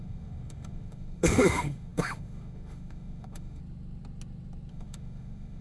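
A person coughs once, loudly, about one and a half seconds in, followed at once by a shorter cough or throat-clear. Underneath is the steady low hum of the 1992 Oldsmobile 98's 3.8-litre V6 idling, heard from inside the cabin, with light clicks of climate-control buttons being pressed.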